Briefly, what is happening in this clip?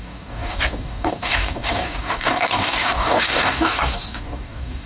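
Hardback books in paper dust jackets and thin magazines being handled: irregular rustling, rubbing and light taps as they are picked up, turned over and set down.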